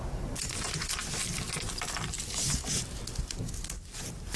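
A canvas boat cover being handled and spread over a sailboat's deck: fabric rustling with a quick run of light clicks and clinks, over a steady low rumble.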